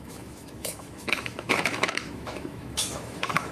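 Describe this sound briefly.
Close-up crunching of crispy fried dried fish being chewed, in a string of irregular sharp crunches.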